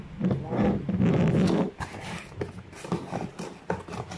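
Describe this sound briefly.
Bubble wrap crinkling and rustling, with cardboard box flaps being handled and knocked, as bottles are unwrapped.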